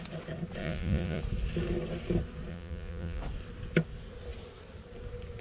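Honeybees from an exposed, calm colony buzzing close by, with a steady humming tone; a single sharp click about four seconds in.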